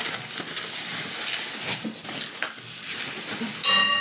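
Horse rug fabric rustling and flapping as it is pulled over a horse's back, with scattered light clicks. Near the end comes a short ringing tone, the loudest moment.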